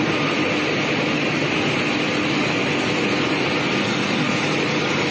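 Steady machinery hum and hiss of a steel rail rolling mill, even throughout with a few faint steady tones underneath.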